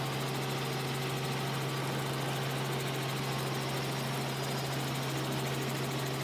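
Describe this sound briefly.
Helicopter in steady flight heard from inside the cabin: the engine and rotors make an unbroken drone with a strong low hum.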